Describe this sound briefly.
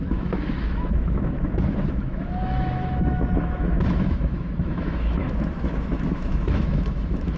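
Aerial fireworks exploding: about two dozen sharp bangs at irregular intervals, heard from inside a car, over a steady low rumble.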